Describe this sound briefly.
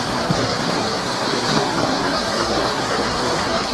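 Wind rushing over the microphone and small waves washing at the water's edge, a steady noise with a few small gusts.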